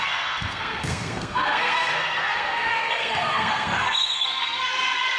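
Volleyball rally in a gymnasium: the ball struck sharply by players' hands, amid high-pitched calling and shouting from players and spectators that echoes in the hall. The loudest moment is a sharp smack of the ball about half a second in.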